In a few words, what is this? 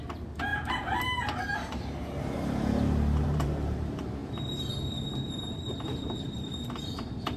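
rooster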